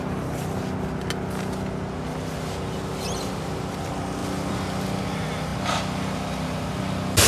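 High-pressure washer's motor running with a steady hum. Near the end a much louder rushing hiss suddenly starts.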